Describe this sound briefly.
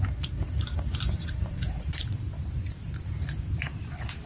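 A person chewing mouthfuls of blood cockle porridge close to the microphone, with many small, irregular sharp clicks, over a low steady rumble.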